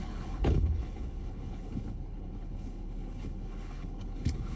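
Someone settling into a car's driver's seat: one loud thump about half a second in, then a couple of lighter knocks, over a steady low hum.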